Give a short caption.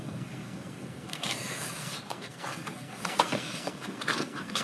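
Pages of a paperback colouring book of sturdy, medium-weight paper being turned one after another.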